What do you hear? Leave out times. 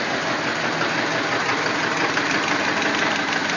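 Ford Model T four-cylinder side-valve engine running steadily on its first run.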